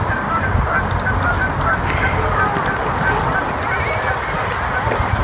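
Canada geese calling: a steady run of short, soft calls, about three or four a second.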